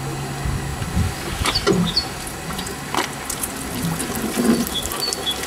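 Fuel trickling faintly through a hose from a raised jerry can into a car's fuel tank, with a few soft clicks.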